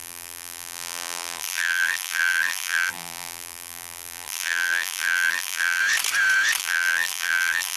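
Camera shutter sounds repeating about twice a second, each a sharp click with a short high whir. There is a short run about one and a half seconds in and a longer run from about four and a half seconds on.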